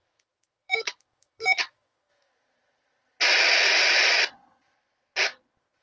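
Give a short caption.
Baofeng UV-5R handheld radio receiving the ISS's 145.800 MHz FM downlink.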